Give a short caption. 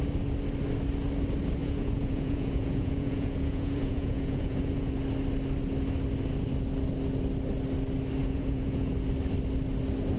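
Yamaha FZ1's inline-four engine running at a steady highway cruise, a constant even tone, under heavy wind noise on the microphone.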